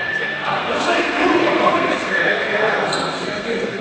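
Many young people's voices talking and calling over one another, echoing in a large sports hall, with a short sharp knock about three seconds in.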